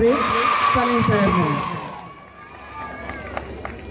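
Audience applause with a few voices through it, fading out over about two seconds.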